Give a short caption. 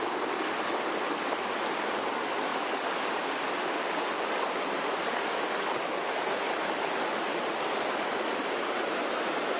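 Shallow mountain stream rushing and cascading over rocks close by, a steady, unbroken rush of water.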